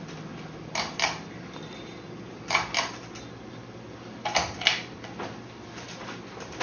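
Pull-chain switch on an old Encon Contempra ceiling fan, pulled three times, each pull a quick double click with a light chain rattle. Under it the fan motor hums steadily.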